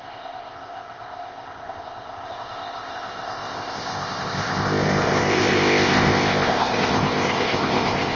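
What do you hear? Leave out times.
A long JR Freight container train, hauled by an electric locomotive, passes over a level crossing.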